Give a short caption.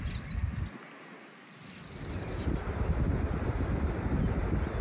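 Open-air mountain meadow ambience.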